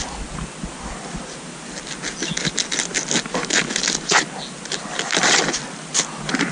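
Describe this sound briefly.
Plastic bags rustling and crinkling in irregular bursts as hands handle them, with a few sharp clicks.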